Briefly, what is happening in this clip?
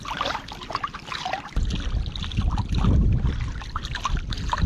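Fish thrashing in shallow, muddy water, making a quick, irregular run of splashes and slaps.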